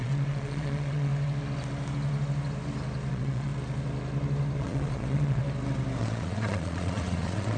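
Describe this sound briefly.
Ride-on lawn tractor's engine running steadily at mowing speed as it mulches blackberry and scrub.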